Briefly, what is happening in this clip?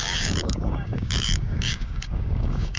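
Fishing reel being cranked, its handle and gears creaking and clicking in repeated short bursts over a steady low rumble.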